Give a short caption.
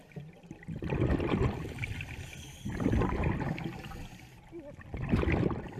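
Scuba diver breathing through a regulator underwater.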